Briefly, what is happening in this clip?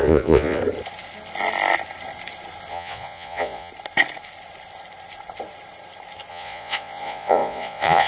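Underwater recording: water and bubble noise against the camera.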